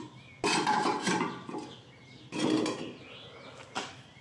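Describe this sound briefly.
Hollow clay bricks and the steel rods of a brick-lifting clamp made from tower pincers clinking and clattering against each other as the clamp is squeezed onto the bricks.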